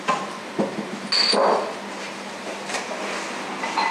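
Glass beer bottle being opened: a few small clicks of the opener on the crown cap, then a short pop and hiss of escaping gas as the cap comes off about one and a half seconds in. Light glass clinks follow near the end, as the bottle meets the glass.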